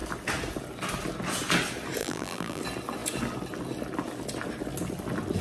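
Electric hotpot-grill cooking at the table: the broth in the centre pot bubbling and the food on the grill plate sizzling in a steady, irregular crackle, with occasional light clinks and scrapes of a knife and fork on a plate.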